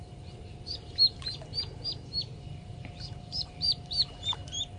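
A duckling peeping: repeated short, high peeps, about three a second, in two runs with a brief pause near the middle.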